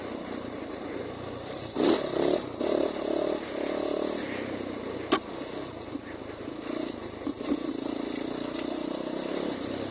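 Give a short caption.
Off-road dirt bike engine revving up and down as the throttle is worked along rough single track, with the bike clattering over the ground.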